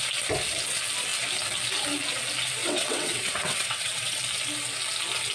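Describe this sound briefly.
Sliced onions sizzling in hot oil in a kadai, a steady frying hiss.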